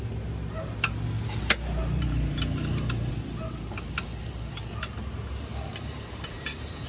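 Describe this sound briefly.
Car engine running with a steady low hum.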